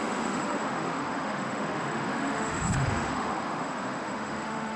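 Steady road traffic noise, an even rush of passing cars, with a low thump about two and a half seconds in.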